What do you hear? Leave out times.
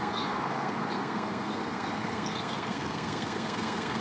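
Steady road and engine noise of a car driving.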